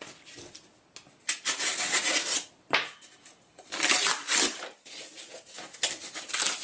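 Paper mailing envelope handled and torn open: quiet at first, then several bursts of crackling, rustling paper from about one and a half seconds in.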